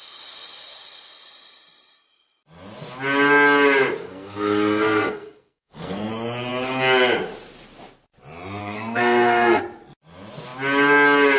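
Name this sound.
cow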